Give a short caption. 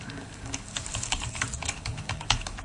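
Typing on a computer keyboard.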